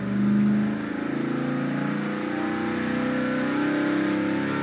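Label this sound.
V8 engine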